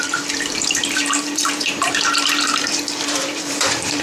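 Whey running and dripping off a cheese mould as it is lifted out of a pot of whey, splashing back into the pot in irregular trickles. A sharp click near the end as the mould is set down on a perforated steel drainage tray.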